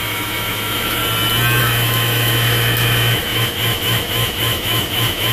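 Adam & Eve Magic Massager Rechargeable Rose Gold Edition wand vibrator switched on with a click, its vibration motor humming faintly and steadily. About one and a half seconds in it steps up to a higher speed, and near three and a half seconds in it changes to a pulsing pattern of about three pulses a second as she cycles through its functions.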